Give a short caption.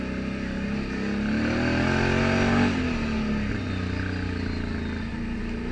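Can-Am Outlander ATV engine under way.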